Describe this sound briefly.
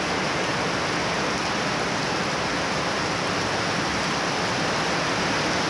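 Heavy rain pouring steadily: a dense, even hiss.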